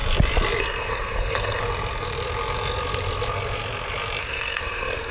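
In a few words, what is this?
underwater noise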